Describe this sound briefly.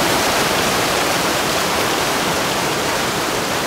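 A steady, even hiss of noise with no tone or rhythm, slowly fading out.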